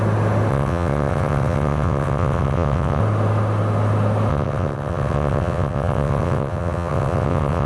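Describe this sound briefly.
Diesel engine of a Junttan PM 25H crawler pile-driving rig idling.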